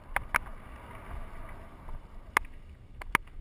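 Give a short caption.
Mountain bike clattering down a rough dirt trail: a steady run of irregular sharp clicks and knocks as it hits bumps, over a low rumble.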